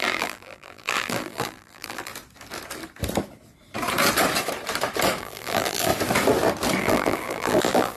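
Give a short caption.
Irregular clicks, taps and rustling of things being handled on a desk.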